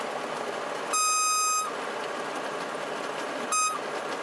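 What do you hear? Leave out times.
Steady running noise of a locomotive heard from inside its cab.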